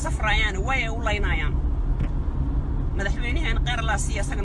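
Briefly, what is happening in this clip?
A woman talking in bursts inside a car, over a steady low rumble of engine and road noise in the cabin.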